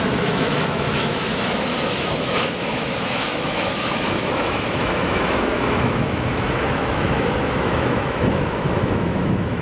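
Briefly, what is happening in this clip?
Airliner on final approach passing low overhead.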